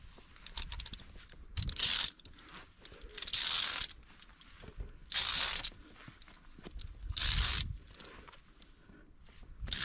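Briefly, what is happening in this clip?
Via ferrata lanyard carabiners (Edelrid Cable Kit Lite) clinking and scraping on the steel safety cable.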